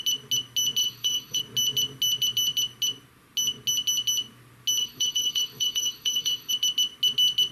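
Buzzer driven by a Raspberry Pi beeping out a typed sentence in Morse code: short and longer high-pitched tones for dots and dashes, in runs broken by brief pauses between words.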